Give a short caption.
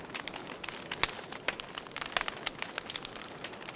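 Fire crackling: irregular small pops and snaps over a soft hiss.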